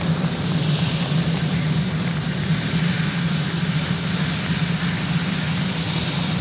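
Marine One, a Sikorsky VH-3D Sea King helicopter, running on the ground with its turbines and rotor going: a steady high whine over a low drone.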